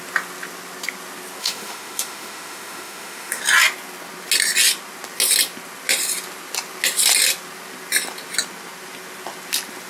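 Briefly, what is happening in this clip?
Close-up eating sounds: chewing mouthfuls of chowmein noodles and momo dumplings, with a steel fork tapping and scraping on a steel plate in many short sharp clicks. A faint steady hum lies underneath.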